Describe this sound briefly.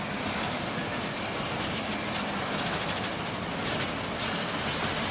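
Freight cars rolling past on the rails with a steady rumble of steel wheels on track.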